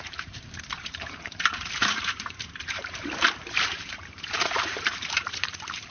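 Shallow water splashing and sloshing in irregular bursts as hands pick prawns and fish out of a cast net.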